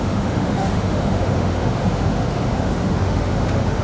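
Steady low hum with even, indistinct background noise, unchanging throughout: the ambient drone of a busy event hall, with no clear single source standing out.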